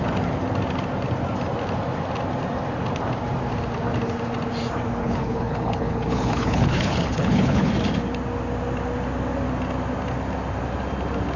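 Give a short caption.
Road noise of a car travelling at highway speed, heard from inside the car: a steady tyre and engine drone with a constant hum.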